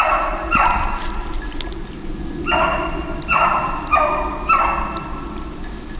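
Beagle baying while running a jumped rabbit: a string of steady-pitched bawls, each about half a second long, with a pause of about a second after the first three. A steady low rumble runs underneath.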